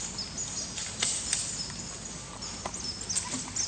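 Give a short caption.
Outdoor ambience: birds giving short, high, thin chirps over and over, with scattered soft clicks and rustles in dry leaf litter under a low steady rumble.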